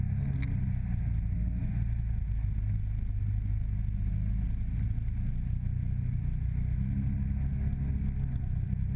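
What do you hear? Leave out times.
Polaris 800 twin-cylinder ATV engine running at steady part throttle on a trail ride, its pitch rising and falling a little with the throttle. Occasional light clatter comes from the machine over the bumps.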